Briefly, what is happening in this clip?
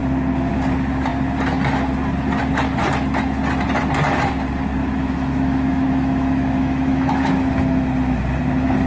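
Komatsu PC35 mini excavator's diesel engine running steadily under working load as it digs and moves soil.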